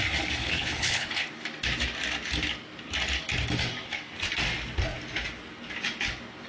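Plastic toy truck and toy cars being handled and rolled on a tabletop: irregular clicks, rattles and knocks of plastic wheels and bodies, thinning out near the end.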